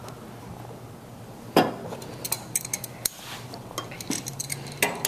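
Small metal clinks and taps of a wrench and brass and copper fittings being handled: a sharp clink about one and a half seconds in, then a scattered run of lighter clicks.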